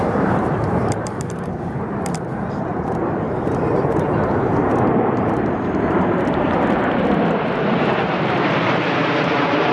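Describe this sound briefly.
Red Arrows formation of BAE Hawk jets flying over in a continuous jet roar.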